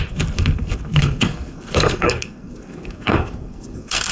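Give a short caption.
Cylindrical Headway LiFePO4 cells being twisted and worked out of tight plastic cell holders by hand, with plastic scraping and creaking. Irregular sharp clicks and knocks come as cells pop free and are set down on a stone countertop.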